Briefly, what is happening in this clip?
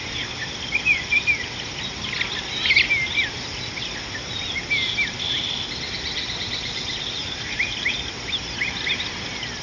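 Wild birds calling.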